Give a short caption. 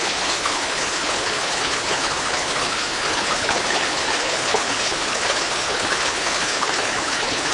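River Nile water flowing and rushing, a steady, unbroken rush of water that does not change.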